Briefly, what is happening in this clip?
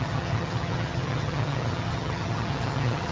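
International 1256 tractor's six-cylinder diesel engine running steadily under load, driving a New Holland 790 forage harvester that is chopping windrowed sorghum-sudangrass and blowing it into a wagon: a constant heavy drone with a loud low hum.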